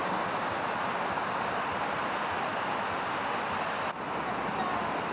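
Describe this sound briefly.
Steady beach ambience: a continuous wash of outdoor noise.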